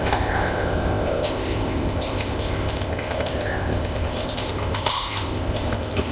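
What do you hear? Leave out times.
Wet squelching and tearing of a gravy-soaked whole fried chicken being pulled apart by hand, with many small clicks, over a steady low hum.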